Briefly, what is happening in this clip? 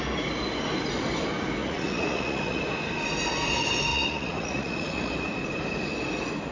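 New York City Subway R160 cars moving through the station, with a steady rumble of wheels on rail. High squealing tones come and go over the rumble several times.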